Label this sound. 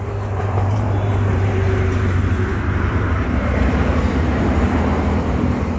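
vehicle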